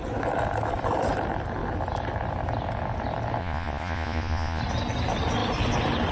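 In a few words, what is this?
wheels rolling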